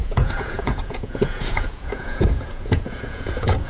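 Irregular light clicks and ticks of electrical wire being handled and pushed about inside a plastic wall box.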